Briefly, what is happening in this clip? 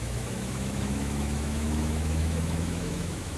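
Steady rushing of falling water from a waterfall.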